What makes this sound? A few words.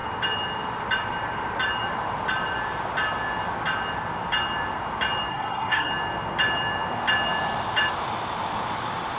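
train bell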